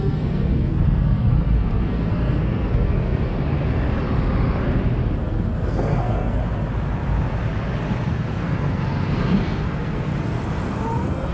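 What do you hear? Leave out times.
Steady rush of wind over the microphone and tyre noise from a Sur Ron electric dirt bike riding along a city street.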